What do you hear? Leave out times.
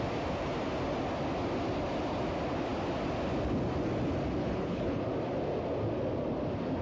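Space Shuttle Main Engine, a liquid-hydrogen/liquid-oxygen rocket engine, firing on a test stand, heard from afar as a steady, loud rushing noise.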